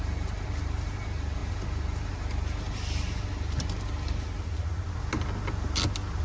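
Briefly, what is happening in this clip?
Hand ratchet driver clicking as it turns screws into plastic console trim.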